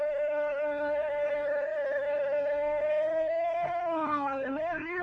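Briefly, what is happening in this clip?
A football radio commentator's long, sustained goal cry.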